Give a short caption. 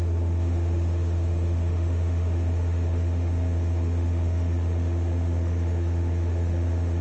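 Seaplane's propeller engines droning steadily in cruise, heard from inside the cabin: a loud, unchanging deep hum with a few steady higher tones above it.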